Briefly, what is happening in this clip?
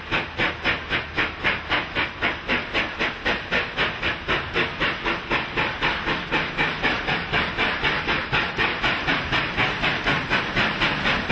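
Exhaust beats of NSW C38 class streamlined Pacific steam locomotive 3801 hauling its train.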